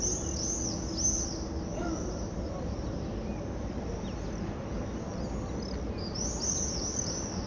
Štítného, Olomouc, Česká republika - birds, summer evening
birds recorded at the balcony on a summer evening
Olomouc-Nová Ulice, Czech Republic, 20 June, 21:00